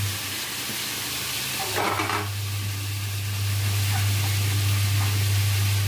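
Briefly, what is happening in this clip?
Chopped tomatoes and onions sizzling steadily in a steel kadhai, with a few brief clinks of a spoon against the pan.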